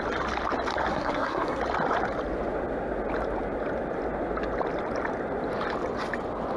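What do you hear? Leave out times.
Water sloshing and splashing around a hand and a wire-mesh keep basket as a fish is put into it in the river, over a steady rush of flowing water.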